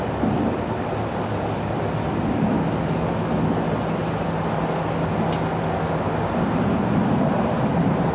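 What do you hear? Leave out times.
Outdoor insect chorus.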